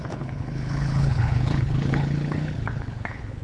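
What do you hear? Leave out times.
Mountain bikes passing on a dirt and gravel singletrack: knobby tyres rolling, with short clicks from the bikes.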